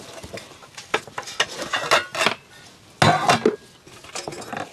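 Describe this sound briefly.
Irregular knocks, clatters and clinks of things being handled, some with a short ringing tone.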